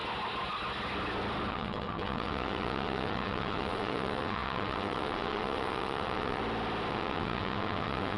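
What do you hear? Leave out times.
Chevrolet Corvair air-cooled flat-six engine running loud and rough.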